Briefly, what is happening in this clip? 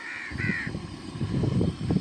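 Crows cawing, about five short caws.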